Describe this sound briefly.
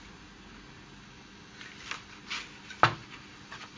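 Handling noise from an opened vintage aircraft fatigue consumption indicator.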